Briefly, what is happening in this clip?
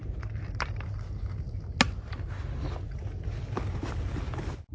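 Small crunches and clicks of boots shifting on snow, twigs and dry leaves, with a few sharper clicks.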